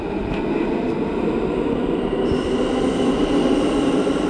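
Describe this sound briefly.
An R160 subway train pulling out of the station.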